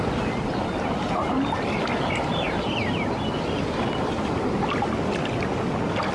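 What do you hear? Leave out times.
Wind buffeting the microphone, a steady rumbling hiss, with scattered light clicks and rustles as the grass is pushed about.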